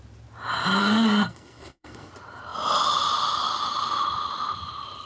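A woman's short voiced exclamation about half a second in, then a long breathy exhale lasting about two and a half seconds, an awed, half-whispered sound with no words.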